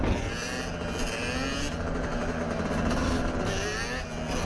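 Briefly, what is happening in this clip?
Dirt bike engine revving up and down through the gears while riding, its pitch repeatedly rising and falling, with another motor running alongside.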